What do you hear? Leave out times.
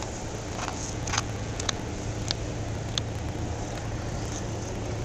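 Background ambience of a large indoor gallery hall: a steady low hum and hiss.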